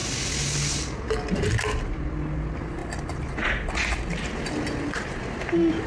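Small clicks and knocks of ice cubes being picked off a paper plate and dropped into a plastic bottle. A handful of separate taps, the loudest about one and a half seconds in, after a brief rustle near the start.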